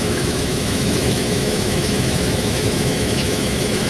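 Water spraying steadily from a handheld shower head onto a dog's wet coat in a bathtub, an even hiss.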